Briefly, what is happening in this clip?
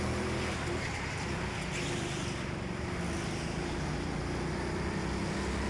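Four-stroke petrol go-kart engine running hard under throttle, loud and steady, its pitch shifting up and down as the driver opens and eases the throttle.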